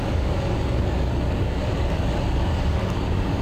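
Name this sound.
passing traffic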